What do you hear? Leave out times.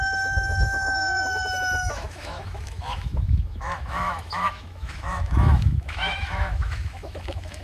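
A rooster crowing.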